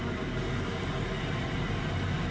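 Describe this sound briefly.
Vehicle running with a low hum and a faint steady high whine, the noise growing gradually louder.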